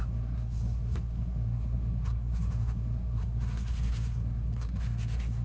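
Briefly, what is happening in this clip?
Short hissy spritzes of water from a spray bottle, with the rustle and scrape of hands working wet seam-binding ribbon on a craft mat. A steady low electrical hum runs underneath.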